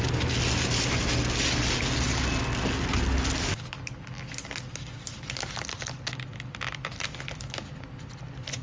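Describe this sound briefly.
Plastic packaging and bags crinkling and rustling over a steady background hum through the first two-thirds.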